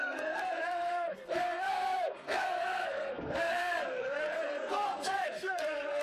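A group of boys chanting loudly in unison, a drawn-out football-terrace chant of long held notes with no clear words. The chant breaks off briefly twice, about one and a half and two and a half seconds in.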